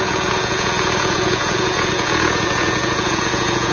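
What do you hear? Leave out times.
Erbauer ERS1100 reciprocating saw running steadily under load as its wood blade cuts through an old, tough timber railway sleeper.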